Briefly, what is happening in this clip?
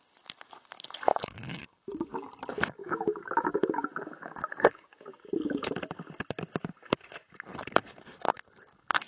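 Pool water sloshing and gurgling around a camera held at and under the surface, muffled, coming in irregular surges with sharp clicks and knocks and a couple of brief drop-outs.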